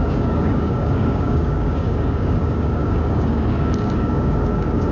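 Sri Lanka Railways S14 class diesel multiple unit running at speed, a steady rumble of wheels and engine with a faint steady whine, heard through an open window with wind buffeting the microphone.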